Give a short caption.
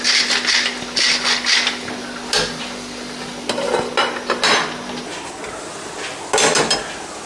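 Enamel saucepan, lid and pans clattering on a gas stove's grate: a string of knocks and clinks in clusters as the lid is lifted and pans are moved.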